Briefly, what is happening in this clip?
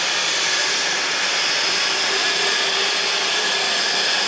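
Jet engine running steadily.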